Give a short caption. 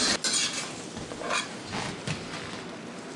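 Spatula scraping and clattering against a wok as chow mein noodles are stir-fried, over a light steady sizzle.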